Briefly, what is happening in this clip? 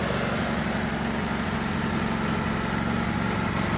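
Kohler CV725S 25 hp air-cooled V-twin engine running steadily on a stand.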